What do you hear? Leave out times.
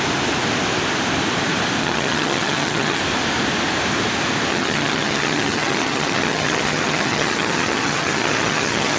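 A rain-swollen creek in flood rushing down a rocky cascade and rapids: a loud, steady rush of white water.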